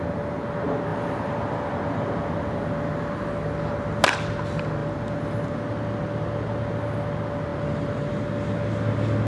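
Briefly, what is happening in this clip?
Baseball bat hitting pitched balls in batting practice.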